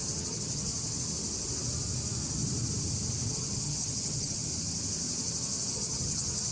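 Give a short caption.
A steady, high-pitched insect chorus fills the air, with the low hum of honeybees crowding an open hive frame beneath it.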